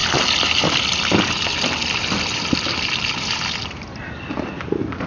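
Water gushing from a garden hose down into a PVC drain pipe through its access tee, flushing the pipe to clear a blockage; the steady rush drops away about three and a half seconds in.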